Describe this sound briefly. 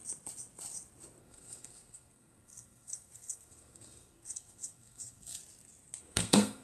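General-purpose scissors, not fabric shears, snipping through printed fabric in a series of quiet cuts.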